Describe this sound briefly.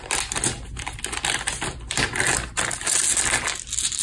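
Plastic bags of board-game components crinkling as they are handled and pulled from the box.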